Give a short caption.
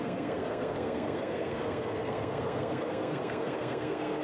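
A work train's cars rolling past at close range: a loud, steady rumble and clatter of steel wheels on the rails.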